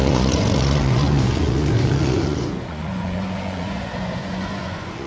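A big touring motorcycle's engine rumbling loud as it rides past, falling away about three seconds in. Quieter passing-car traffic follows, with another car's engine growing louder near the end.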